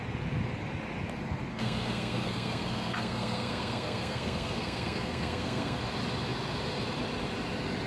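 Steady road traffic noise from passing cars, getting fuller about one and a half seconds in.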